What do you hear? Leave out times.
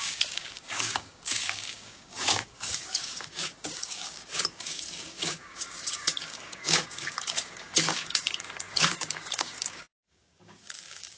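Hands squeezing and kneading slime, making dense crackling and popping clicks.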